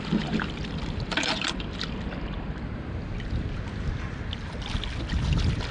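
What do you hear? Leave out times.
A hand splashing and digging in shallow seawater for shellfish, over a steady low rush of water and wind.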